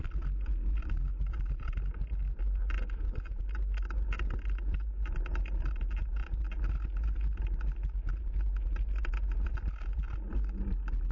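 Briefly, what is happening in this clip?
Heavy, steady wind rumble on a camera's microphone during a fast mountain-bike descent, mixed with the constant rattle and knocking of the bike jolting over a rough dirt trail.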